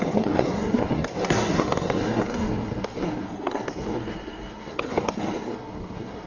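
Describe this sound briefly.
Aerial firework shell (3-inch sky shot) bursting overhead.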